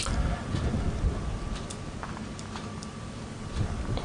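Footsteps on wet, seaweed-covered stones and pebbles: a few faint clicks and squishes, over a low wind rumble on the microphone.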